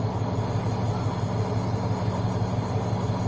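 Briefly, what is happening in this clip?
Night insects, crickets, trilling steadily with a fast even pulse, over a steady low hum.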